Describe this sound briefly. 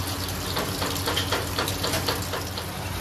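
Tap water running and splashing into a stainless steel sink as fish are rinsed by hand, with a steady low hum underneath.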